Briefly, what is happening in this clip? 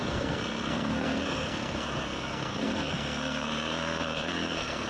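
KTM 525 single-cylinder four-stroke dirt bike engine running under way on a rough track, its engine speed rising and falling with the throttle.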